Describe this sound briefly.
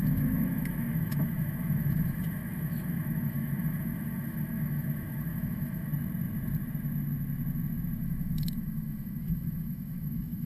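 Steady low rumble of heavy truck traffic, with a few brief clicks.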